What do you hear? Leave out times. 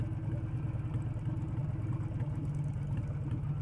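Harley-Davidson V-twin motorcycle engine running steadily as the bike rides over a rough, rutted dirt road, with many small knocks and rattles from the bumpy ground.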